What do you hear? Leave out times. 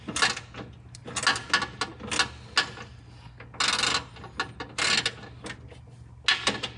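Hand tools clicking and clinking against metal as a radiator mounting bolt is worked loose, in irregular runs of sharp clicks over a steady low hum.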